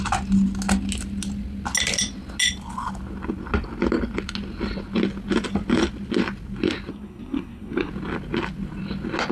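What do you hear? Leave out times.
Chewing and crunching chunks of hard clay with a blackened crust.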